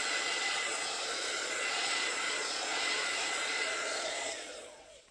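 Craft heat tool blowing steadily, with a thin high whine over its fan noise, drying the paint on a journal page; it winds down and fades out near the end.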